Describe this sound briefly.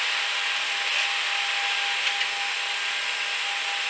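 Steady cockpit noise of a Cessna Citation Encore climbing out just after takeoff: an even rushing hiss from its Pratt & Whitney Canada PW535 turbofans and the airflow.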